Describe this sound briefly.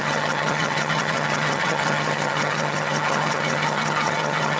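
A 5-inch gauge model of the Lion locomotive, with slip-eccentric valve gear, running on compressed air on a rolling road.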